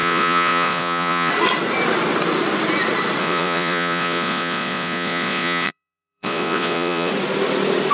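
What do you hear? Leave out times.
Steady outdoor background noise.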